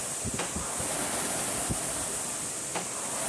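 Concept2 rowing ergometer's air-resistance flywheel fan whooshing steadily, swelling with each drive at about 25 strokes a minute, with a few light knocks.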